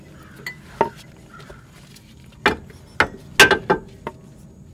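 Metal hand tools clinking and knocking: about seven sharp, irregular metallic knocks with a short ring, the loudest few bunched together about three and a half seconds in, as a seal-installer tool is fitted and worked against the transaxle.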